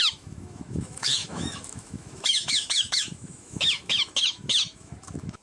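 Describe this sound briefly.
Indian ringneck parakeet (rose-ringed parakeet) giving shrill squawks in three quick bursts of about five calls each, every call falling sharply in pitch.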